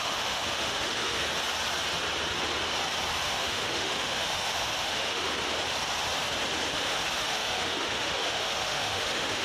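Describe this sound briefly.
A pressure washer's steady low hum.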